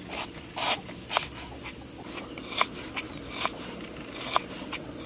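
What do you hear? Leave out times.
Knife cutting a peeled root into slices and strips on a wooden chopping board: single sharp chops and knocks at uneven intervals, over a steady low background.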